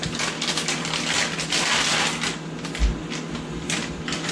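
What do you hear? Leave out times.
Plastic zip-top bag crinkling and rustling, with small clicks of a metal spoon, as pieces of egg-washed fish are spooned into a bag of fish-fry breading.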